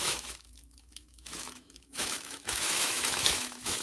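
Thin clear plastic polybag crinkling as it is handled and pulled back from a leather clutch, in several rustling bursts, busiest in the second half.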